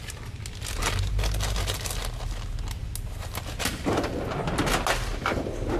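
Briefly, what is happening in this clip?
Crinkling and rustling of something being handled on a desk, with scattered sharp clicks.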